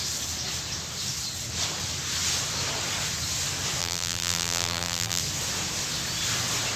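Hands crumbling and raking through dry, gritty grey dust, a continuous crunching rustle that swells and eases again and again as the clumps are squeezed and broken.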